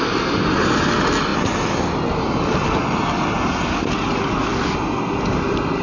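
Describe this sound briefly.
Portable gas torch burning with a steady hiss, its flame aimed into split kindling to light a campfire.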